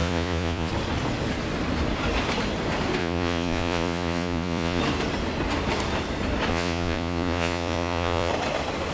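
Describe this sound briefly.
Cars of a BNSF intermodal freight train, double-stack container cars and trailer flatcars, rolling steadily past: a continuous loud rumble of steel wheels on rail, with frequent clicks and clatter as the wheels cross the rail joints.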